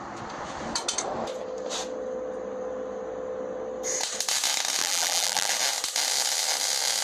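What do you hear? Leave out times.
A power tool whines steadily.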